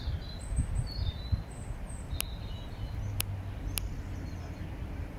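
Short, faint, high chirps from small birds, scattered through the first half, over a steady low background rumble. Four sharp clicks fall in the first half and middle.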